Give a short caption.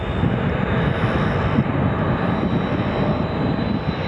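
Boeing 747-400 airliner on landing approach passing low overhead, the noise of its four jet engines growing louder.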